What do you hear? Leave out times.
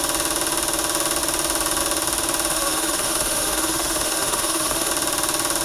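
A film projector running, a steady mechanical hum that does not change.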